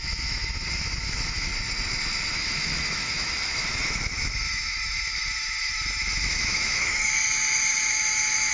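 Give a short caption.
Zipline trolley pulleys running along the steel cable.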